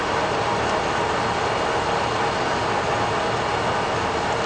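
Class 142 Pacer diesel multiple unit running, a steady, even noise with no change in level.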